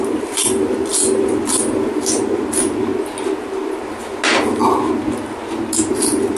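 Close-up chewing with wet mouth clicks, about one every half second or so, over a steady low hum. A sharper click stands out about four and a half seconds in.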